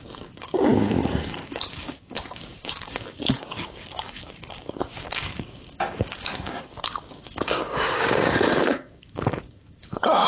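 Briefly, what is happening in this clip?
Close-miked eating: a man chewing roast chicken and pasta, with many short wet mouth clicks and smacks and a couple of longer, louder chewing stretches.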